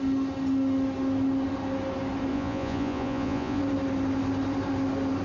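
VR Sm3 Pendolino electric train rolling slowly past along the platform as it pulls in. The train makes a steady hum over the rushing noise of the passing cars.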